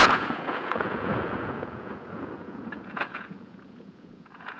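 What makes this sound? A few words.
shotgun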